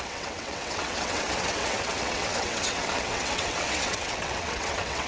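Heavy rain falling in a steady hiss, with a few faint taps of single drops close by.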